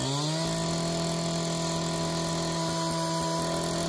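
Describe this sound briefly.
Two-stroke Stihl petrol cut-off saw running flat out, its diamond blade cutting down a brick pier.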